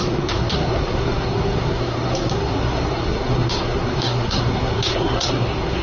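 About a dozen sparse, irregular clicks of a computer keyboard being typed on, over a steady low hum.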